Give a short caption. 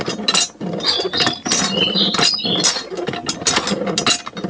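Miniature hand pump being worked, giving a fast, irregular mechanical clicking and rattling throughout, with short high chirps now and then.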